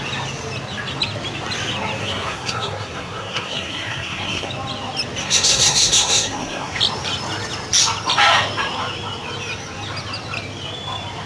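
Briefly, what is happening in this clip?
Chicks peeping over and over while a hen clucks as they dust-bathe in loose sand.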